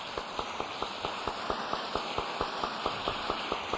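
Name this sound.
applause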